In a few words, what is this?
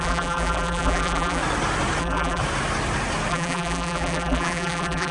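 truck engine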